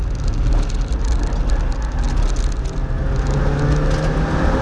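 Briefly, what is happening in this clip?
Mazda Miata's four-cylinder engine revving up and easing off through an autocross course, its pitch climbing and falling with each straight and turn, over a steady low rumble of road and wind noise, heard from inside the cabin.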